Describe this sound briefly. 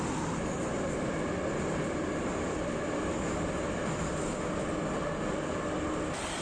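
81-717.5M metro car heard from inside while running through the tunnel: loud, steady rumble of wheels and running gear.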